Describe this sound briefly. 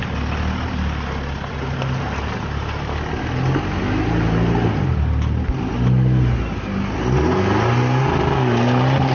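Car engine under load, its revs rising and falling several times.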